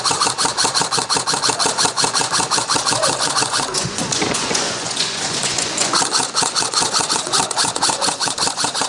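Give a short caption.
Airsoft electric rifles firing on full auto.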